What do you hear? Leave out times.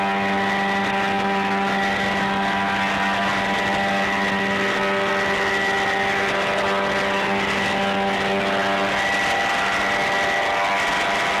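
Boat engine running close by at a steady, unchanging speed.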